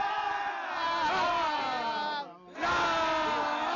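A group of men chanting loudly together in long held notes, breaking off briefly about two and a half seconds in and then taking up the chant again.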